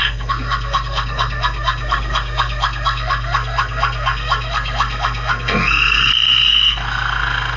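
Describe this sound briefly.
Waterslager canary singing: a short high note.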